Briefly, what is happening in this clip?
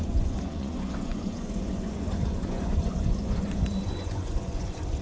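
A small boat moving slowly across calm water: water rushing along the hull over a steady low motor hum.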